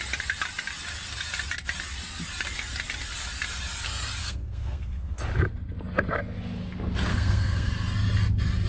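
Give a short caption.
Aerosol can of Fluid Film rust inhibitor spraying under a truck.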